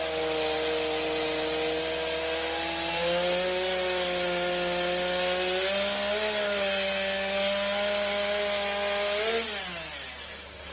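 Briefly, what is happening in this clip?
Gas chainsaw cutting into a block of wood, its engine held at steady high revs under load.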